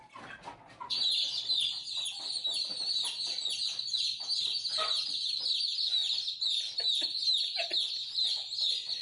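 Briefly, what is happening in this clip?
A recording of many baby chicks peeping, played from a phone speaker.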